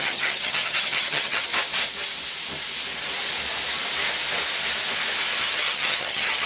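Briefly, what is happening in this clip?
High-velocity dog grooming dryer blowing air out of its hose into a wet curly coat: a steady hiss.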